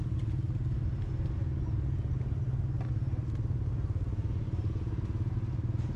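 An engine running steadily with an even low rumble and a constant hum, with a few brief clicks and clatters over it.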